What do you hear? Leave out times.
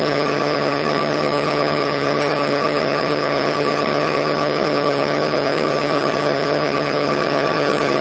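Metal lathe running with a steady motor and gear whine while a parting tool cuts off a short metal bush under coolant.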